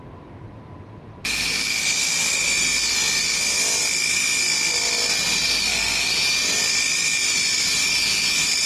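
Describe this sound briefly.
Hand-held rotary sander with a spinning disc pad running at a steady high-pitched whine over hiss.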